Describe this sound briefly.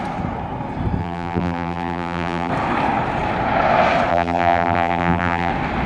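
Open tube-frame kit car driven hard through turns, its engine running under load.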